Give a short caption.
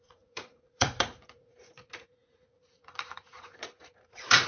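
Small hard-plastic miniature toy kitchen pieces being handled and set down on a table: an irregular series of sharp clacks and taps.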